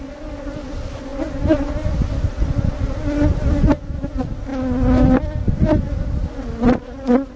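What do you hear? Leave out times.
A swarm of honeybees buzzing around an opened hive, a steady hum with a few sharp knocks mixed in.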